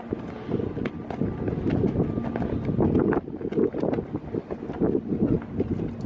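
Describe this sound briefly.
Wind buffeting the microphone in uneven gusts, a low rumble with scattered faint clicks through it.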